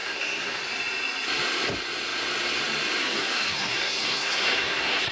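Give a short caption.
Shop vacuum running with a steady whine while its nozzle sucks dirt out of the carpet.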